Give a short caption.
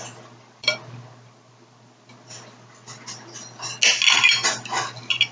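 Table knife sawing through a steak, scraping and clinking against a ceramic plate: a couple of short scrapes early.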